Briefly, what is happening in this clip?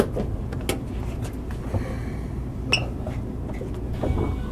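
Cabin sound of a Keikyu 600 series commuter train car.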